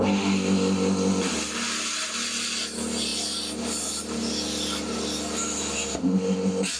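Lidl plasma cutter cutting through steel plate: a steady buzzing arc under a hiss of air. The tone changes about one and a half seconds in and breaks briefly around six seconds in before going on.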